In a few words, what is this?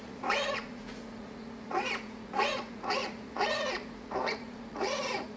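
cat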